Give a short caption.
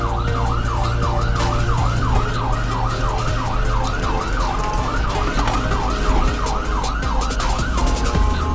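Ambulance siren.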